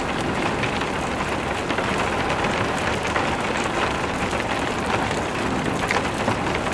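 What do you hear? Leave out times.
Steady rainstorm: rain falling in an even hiss, dotted with many taps of individual drops.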